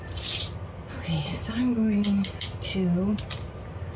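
A woman's voice speaking briefly, with a few sharp light clicks of small objects being handled on a work table and a short rustle about half a second in.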